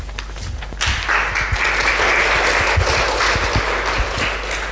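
Audience applauding, starting about a second in and dying away near the end, with a few low thumps.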